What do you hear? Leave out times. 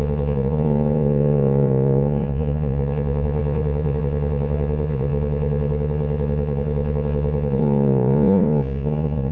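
Rock bouncer buggy's engine running at steady high revs.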